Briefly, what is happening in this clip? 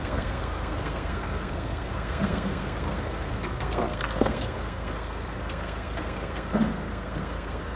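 Heavy diesel truck engine running steadily under a few knocks and clunks.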